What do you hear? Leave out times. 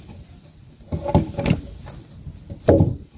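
A round wooden log being shifted and knocked against brick supports as it is set level: a string of irregular knocks and thuds.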